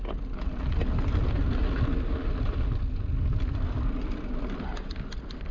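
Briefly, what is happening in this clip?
Cross-country mountain bike riding over dirt singletrack: wind rumbling on the handlebar camera's microphone and tyres rolling over the dirt, with scattered clicks and rattles from the bike.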